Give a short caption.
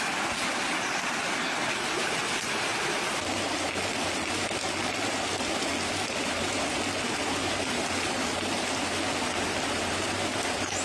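A steady rushing hiss with scattered sharp crackles.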